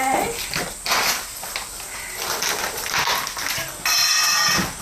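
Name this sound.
voices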